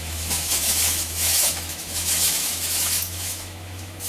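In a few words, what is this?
hair dryer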